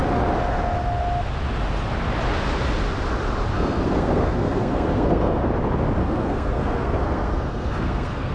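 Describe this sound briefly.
Strong, gusty wind rushing and buffeting the microphone of a paraglider pilot's camera in flight.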